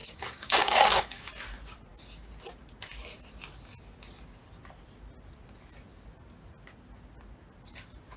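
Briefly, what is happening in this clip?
Paper being torn by hand.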